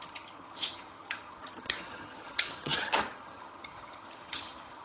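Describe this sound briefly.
Scattered small clicks and ticks of a plastic cap and its seal being twisted and picked at on a sauce bottle, while trying to get it open.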